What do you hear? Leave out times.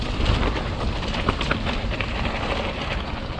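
Hardtail mountain bike rolling down a dry, rough dirt trail: a steady crunch and rattle of tyres over loose ground with scattered sharp ticks, under wind rumble on the camera microphone.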